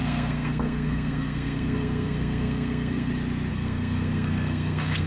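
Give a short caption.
A steady low mechanical hum.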